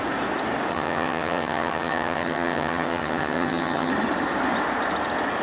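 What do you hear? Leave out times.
Many short bird calls and chirps all through, over a steady outdoor rushing noise.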